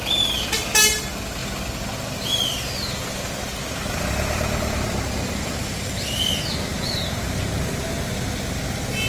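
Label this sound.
diesel engine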